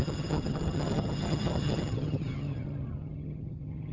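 FPV quadcopter's brushless motors whirring roughly while the drone sits on the grass after touching down; about two seconds in they wind down with a falling whine, and a steady low hum is left.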